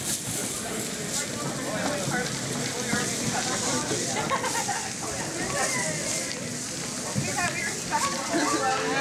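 Hanging strands of beads rustling and clicking against each other as a small child pushes through and swings them, over a background of voices chattering.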